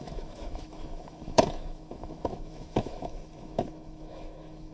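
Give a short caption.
Skis sliding through fresh powder snow.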